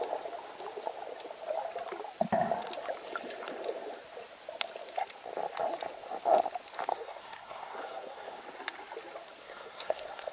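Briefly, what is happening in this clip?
Underwater sound picked up by an action camera: faint scattered crackling clicks.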